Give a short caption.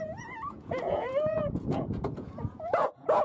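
Hunting dogs barking, yipping and whining, in many short calls one after another.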